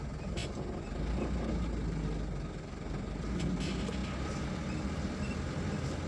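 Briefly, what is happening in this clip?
Truck driving on a rough dirt road: steady low engine and road rumble, with knocks and rattles as it goes over ruts.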